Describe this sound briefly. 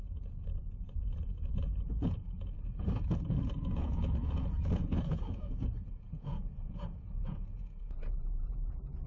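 Vehicle engine and road noise picked up by a dashcam.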